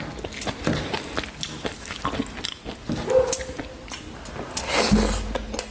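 Fingers mixing rice into thick chicken curry gravy by hand, a run of wet, sticky squishes and small clicks.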